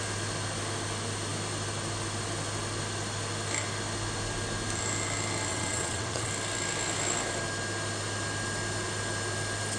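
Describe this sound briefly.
Vertical milling machine running, its AB Tools Shear Hog cutter milling a block to square it up.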